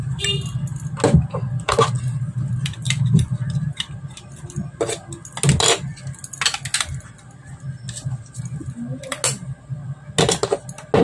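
Handling noise from small pod vape mods and their pods: a string of irregular sharp clicks and light plastic-and-metal knocks, the loudest about five and a half seconds in and again near the end.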